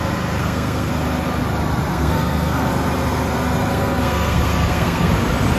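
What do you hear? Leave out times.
Rosenbauer Panther 6×6 airport crash tender's diesel engine running steadily as the big truck drives across wet tarmac, with a rushing noise of tyres and water spray over the engine hum.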